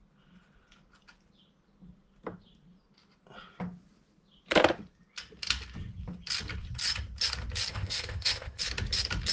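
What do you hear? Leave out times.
Socket ratchet clicking in quick runs as a nut on the engine's inlet manifold is undone.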